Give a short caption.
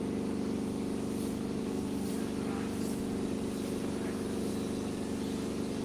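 A steady engine hum.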